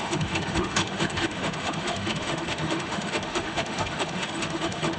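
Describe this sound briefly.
Straight-stitch treadle sewing machine running fast and steadily, a rapid even clatter of the needle bar and mechanism as it stitches free-motion embroidery through hooped sheer fabric.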